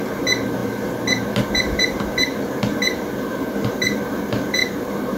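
Key beeps from a Triplett 9065 handheld multimeter, a rebadged UNI-T UT181A. Its arrow buttons are pressed repeatedly, giving a dozen or so short, high beeps at uneven intervals, with a few faint clicks.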